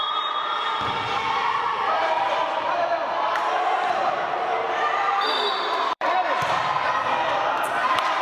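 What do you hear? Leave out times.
Echoing hall noise of a kids' indoor futsal game: spectators and players shouting, with the ball repeatedly thumping off feet and the hard floor.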